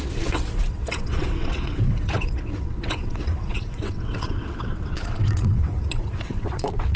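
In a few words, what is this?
chewing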